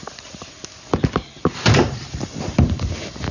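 Handling noise as the phone filming is picked up, carried and set down in a new spot: a series of sharp knocks and thunks, the loudest about one and a half seconds in.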